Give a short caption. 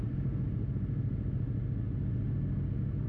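Motorcycle engine running steadily under way: a low, even drone with no breaks.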